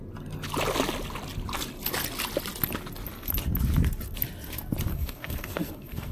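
A hooked fish splashing at the water's edge as it is reeled in and landed, followed by scuffing footsteps on a dirt bank.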